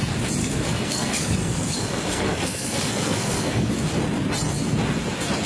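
Freight train wagons rolling past close by: a loud, steady rumble of steel wheels on the rails, with scattered clacks over the rail joints.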